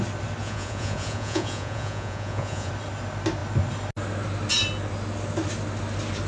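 Knife cutting pork belly on a wooden chopping board, with soft knocks every couple of seconds over a steady low hum. About four and a half seconds in, a single bright metallic clink from an aluminium pot.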